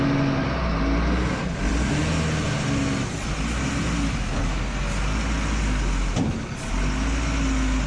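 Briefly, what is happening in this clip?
Tata tipper truck's diesel engine running while the dump body is raised to tip out the load.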